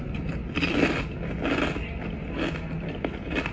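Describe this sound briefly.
Close-up chewing of crunchy tortilla chips, crisp crunches coming in irregular bursts, over a low steady hum.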